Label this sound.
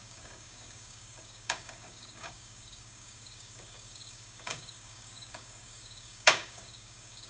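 plastic parts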